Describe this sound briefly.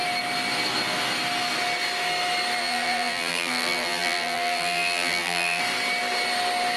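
Shark Rocket corded stick vacuum running on its carpet setting, its motorised brush head working over carpet.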